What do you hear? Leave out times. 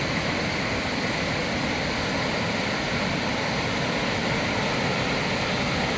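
Dettifoss, a large glacial-river waterfall, giving a steady, unbroken rush of falling water that holds the same level throughout.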